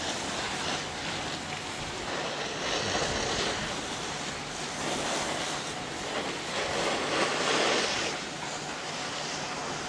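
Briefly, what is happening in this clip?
Wind rushing over the camera microphone on a moving chairlift.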